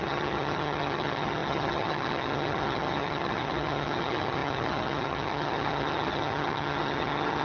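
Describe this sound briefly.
Truck engine running steadily to power the hydraulics of a Fassi F140 truck-mounted knuckle-boom crane as the boom is raised and extended, with a steady whine over the engine.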